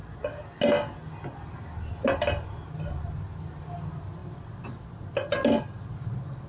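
Perforated steel skimmer knocking and clinking against a frying pan while fried koftas are lifted out of the oil: a few sharp metal knocks, the loudest about half a second in, then pairs of knocks around two and five seconds in.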